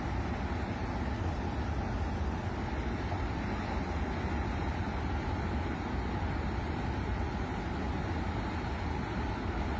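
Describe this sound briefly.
Flash-flood torrent of muddy water and debris rushing down a mountain stream channel: a loud, unbroken rushing noise with a strong low rumble.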